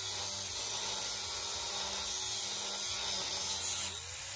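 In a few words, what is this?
cut-off tool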